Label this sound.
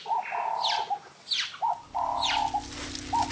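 guinea fowl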